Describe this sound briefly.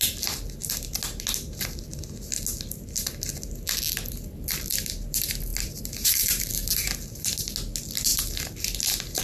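Foil wrapper of a Japanese Pokémon booster pack crinkling and tearing in many small, irregular crackles as it is carefully pulled open by hand.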